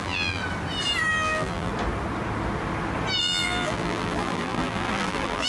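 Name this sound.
cat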